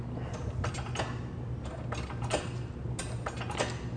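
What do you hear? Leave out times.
A hand-operated sheet-metal shrinker/stretcher working a thin steel strip.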